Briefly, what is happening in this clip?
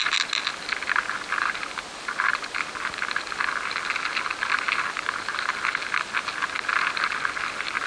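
Grain weevil larvae (Sitophilus granarius) feeding inside grains of rye, picked up by a high-sensitivity vibration recording: a dense, irregular crackle of tiny clicks and scratches.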